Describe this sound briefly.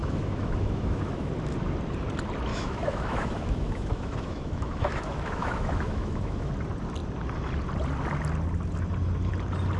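Stand-up paddleboard paddle strokes dipping and splashing in calm river water, over a steady low rumble.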